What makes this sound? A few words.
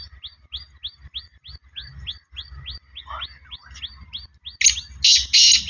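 francolin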